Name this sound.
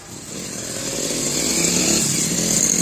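engine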